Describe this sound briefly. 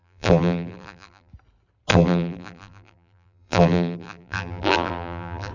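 Carcano M38 bolt-action rifle firing 6.5x52 Carcano rounds.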